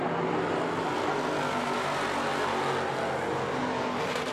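Several dirt-track race car engines running hard around the oval together, a loud, steady drone of overlapping engine notes, with a quick run of crackles near the end.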